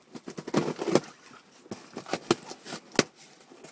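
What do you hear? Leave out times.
Small cardboard package being handled and opened by hand: irregular rustling and scraping of cardboard with sharp clicks and knocks.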